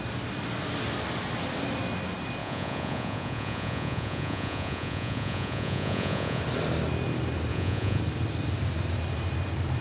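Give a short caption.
Road traffic: cars and motorcycles passing close by on a street, over a continuous low engine drone.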